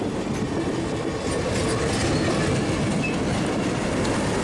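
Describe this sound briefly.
Passenger cars of a Cuyahoga Valley Scenic Railroad train rolling past close by: a steady, loud rumble of steel wheels on rail, with a few sharp clicks.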